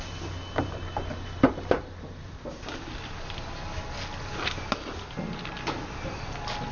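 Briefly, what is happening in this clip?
Cooking-stall prep sounds: scattered knocks and clatter of metal pans and utensils, with stretches of rustling from plastic bags, over a steady low hum.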